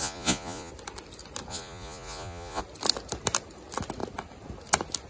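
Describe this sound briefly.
Wood campfire crackling.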